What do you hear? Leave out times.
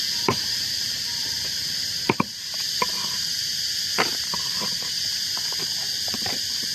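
Machete blade chopping small fish on a round wooden chopping block.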